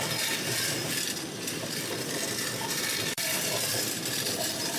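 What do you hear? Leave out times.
Coffee beans rattling and tumbling inside a hand-cranked stainless-steel mesh drum roaster as it turns over a gas flame, with the metal drum and crank clinking.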